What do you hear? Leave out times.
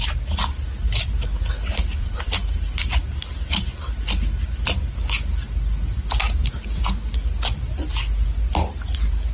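Thick red slime squeezed, pressed and folded by hand, giving off irregular sharp clicks and pops, a few of them noticeably louder. A low steady hum runs underneath.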